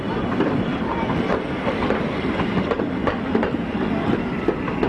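Heritage passenger carriages rolling past on the track, wheels clicking irregularly over the rail joints over a steady rumble.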